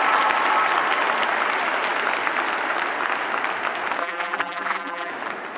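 Arena audience applauding, the clapping fading steadily away.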